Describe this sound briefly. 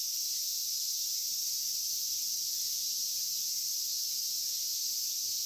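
Cicadas singing.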